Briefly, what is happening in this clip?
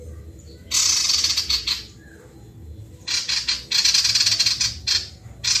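Caged male common iora (sirtu) singing.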